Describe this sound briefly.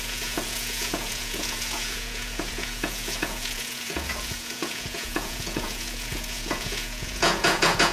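Diced onion and green bell pepper sizzling as they sauté in a pot, stirred with a silicone spatula that scrapes and clicks against the pot.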